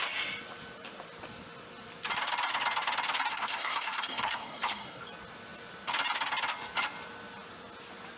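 Underfloor control gear of an Ichibata Electric Railway 3000 series electric train operating, its bank of contactors switching in and out: a rapid run of clacks for about two seconds, then single sharp clacks and a short burst of clacks near the end, over a faint steady hum.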